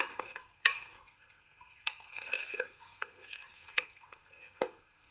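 A metal spoon and a wooden pestle clinking, knocking and scraping in a mortar as palm sugar is scraped off the spoon and worked into the dressing: a string of sharp clinks, several close together at the start and a loud one near the end.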